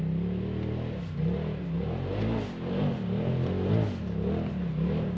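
Polaris RZR side-by-side engine crawling up rock. It holds a steady note for about a second, then rises and falls in quick repeated throttle blips.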